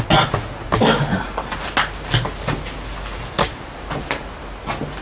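Irregular rustling and light knocks, about a dozen short sounds over a few seconds, of a person moving about and handling clothing and objects.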